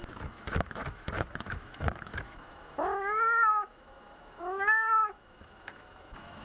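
A cat meowing twice, two drawn-out meows each rising and then falling in pitch, a little over a second apart. Before them come scattered knocks and rustles of the cat moving close to the microphone.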